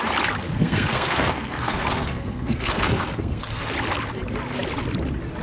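Water splashing and lapping at a reservoir shore in irregular surges of hiss, with wind rumbling on the microphone.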